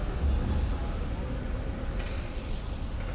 amsterdam, köningsplein, tram stop
a tram leaving the tram stop ringing a bell sign. international tourists crossing the street
international city scapes - social ambiences and topographic field recordings
6 July 2010, 16:46